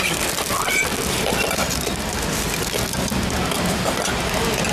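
Quick, irregular clicks and clinks of a metal hotteok press and steel dome lids knocking against a hot iron griddle as a sorghum hotteok is pressed flat, over a steady hiss.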